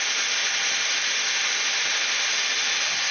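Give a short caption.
Scroll saw cutting through aluminium plate: a steady, high-pitched cutting noise in two long stretches, each starting and stopping abruptly.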